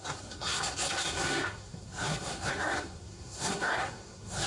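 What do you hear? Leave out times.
Knife slicing raw artichoke into very thin slices against a wooden cutting board, in about four short runs of rasping strokes.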